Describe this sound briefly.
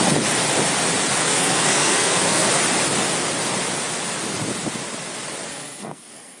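Cyclone wind rushing through trees in a steady roar that swells in gusts, with wind buffeting the microphone.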